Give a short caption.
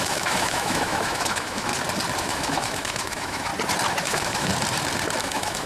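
Racing pigeons cooing in and around the loft, over a steady hiss with many small scattered clicks.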